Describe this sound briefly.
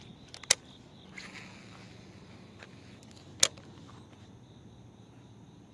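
Insects chirring steadily.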